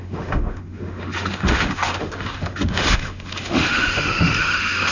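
Choppy water slapping against the hull of a small fishing boat, with wind on the microphone and low thumps. About four seconds in, a steady whirring starts: a spinning reel being wound in.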